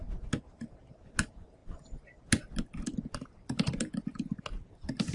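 Computer keyboard typing: faint, irregular keystrokes with short pauses between them.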